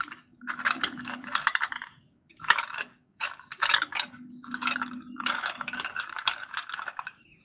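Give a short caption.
Kitchen knife and abalone shells handled on a cutting board and plate.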